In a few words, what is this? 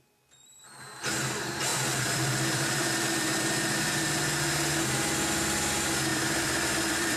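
drill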